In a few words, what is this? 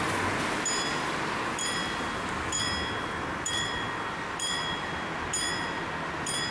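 level crossing bell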